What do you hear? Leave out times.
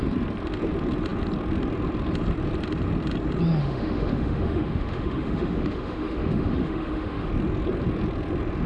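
Steady rush of wind over the camera's microphone, mixed with tyre noise from a bicycle being ridden on asphalt.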